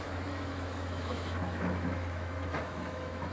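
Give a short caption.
XCMG crawler excavator's diesel engine running steadily under hydraulic load while it loads a dump truck, with repeated knocks and clatter of earth and broken asphalt landing in the steel truck bed.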